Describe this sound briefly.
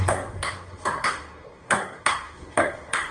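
Table tennis rally.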